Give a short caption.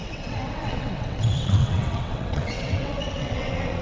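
Floorball game in a large echoing sports hall: repeated sharp clacks of sticks and the plastic ball, with players' shouts and calls.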